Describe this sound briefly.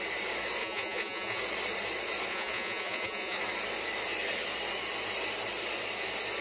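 Shower water running, a steady hiss, heard on a phone voice recording.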